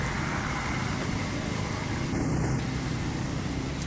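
Steady low outdoor background rumble with hiss, with a brief louder noise a little past halfway.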